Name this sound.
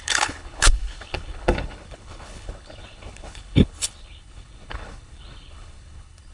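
rifle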